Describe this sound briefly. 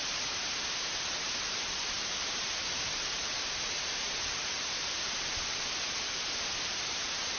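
Steady hiss, the unchanging noise floor of the recording's microphone, with no other sound.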